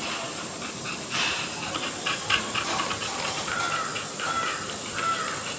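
A dog panting, with a few short high-pitched calls in the last two seconds.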